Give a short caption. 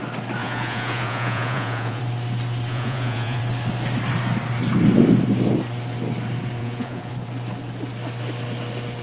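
Electric garage door opener running as the sectional door rises: a sudden start.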